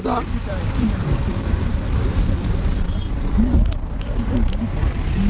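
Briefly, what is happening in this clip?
Steady low rumble of a car driving, heard from inside the vehicle.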